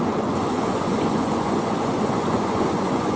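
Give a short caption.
Flowing river water: a steady, even rush that does not change.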